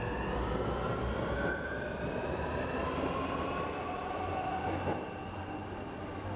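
MTR South Island Line S-Train electric multiple unit pulling away and accelerating: its traction motors whine in several tones that rise steadily in pitch, over the rumble of the wheels on the track. The sound eases off a little about five seconds in.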